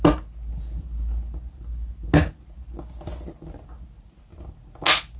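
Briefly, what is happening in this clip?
Sharp plastic clicks as a small round rocker switch is pressed to snap into its hole in the plastic dome of an LED bulb.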